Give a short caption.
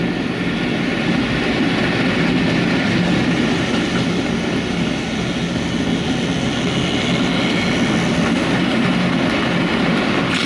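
H0 scale model of an LDE1250 (040-DF) diesel locomotive running on the layout's track: a steady whirr of its small electric motor and wheels on the rails.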